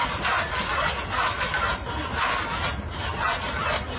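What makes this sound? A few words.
saw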